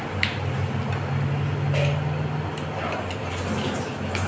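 A few light clicks of metal spoons against small glass bowls as ice cream is scooped and eaten, over a steady low hum.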